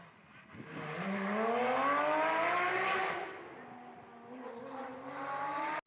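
Rally car engine at full throttle, its pitch climbing steadily for about two seconds. It eases off, climbs again, then cuts off suddenly.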